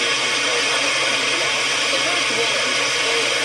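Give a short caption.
AM broadcast station on 880 kHz played through a software-defined radio receiver, mostly steady hiss and static with a newscaster's voice faint beneath it: a weak signal picked up by a small tuned loop antenna.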